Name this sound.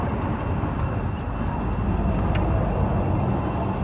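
ambience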